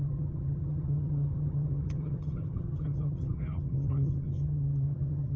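Steady low road and engine rumble heard inside a Mitsubishi car's cabin while it drives at about 45 km/h.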